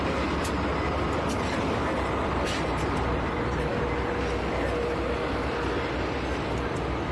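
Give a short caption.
Diesel locomotive idling beside a standing passenger train: a steady, loud rumble.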